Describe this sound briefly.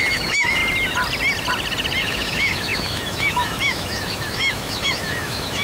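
Shorebirds calling.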